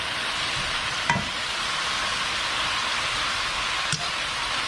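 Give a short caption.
Cherry tomatoes frying in oil in a nonstick pan, with a steady sizzle.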